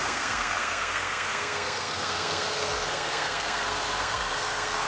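Reichmann Profi 4 Vario ski-and-board grinding machine running with a snowboard base pressed onto its abrasive belt for the pre-grind: a steady, even grinding noise, with a steady hum joining about two seconds in.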